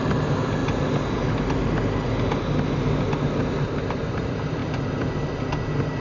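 Steady running noise of a car heard from inside the cabin as it drives along a wet road in heavy rain: a constant engine and tyre rumble with a hiss of spray and rain, and faint scattered ticks.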